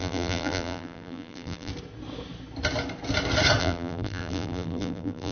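Crinkle-cut fries being moved from an air fryer basket onto bread on a plate: scattered light clinks, taps and rustles, loudest about three and a half seconds in.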